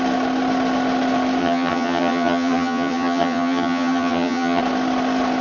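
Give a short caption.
Electric kitchen mixer grinder running, its steel jar grinding thick peanut paste.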